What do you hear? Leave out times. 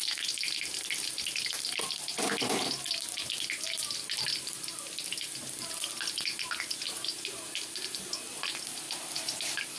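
Chopped shallots frying in hot oil in a wok, sizzling with frequent crackles and pops.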